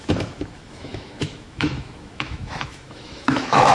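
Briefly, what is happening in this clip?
Clicks and knocks from a plastic lidded storage bin being opened and handled.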